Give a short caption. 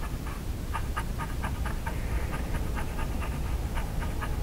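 Small paintbrush dabbing acrylic paint onto hardboard.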